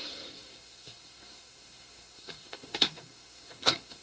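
Sliding paper trimmer cutting a short slit in cardstock: a soft scrape as the blade carriage is drawn along the rail, then several sharp clicks and knocks of the carriage, the loudest about three and four seconds in.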